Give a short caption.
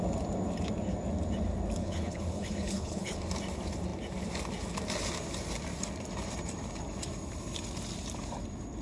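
Close-up biting and chewing of pizza, with short wet mouth clicks and smacks scattered through, over a steady low rumble in a car cabin.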